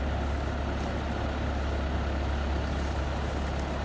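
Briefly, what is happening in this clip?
Skid steer loader's engine running steadily with a tree spade attachment fitted, a constant low drone.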